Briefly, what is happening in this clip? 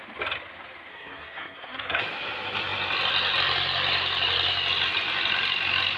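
Farm tractor's diesel engine working under load as its front blade pushes through loose mud-brick rubble.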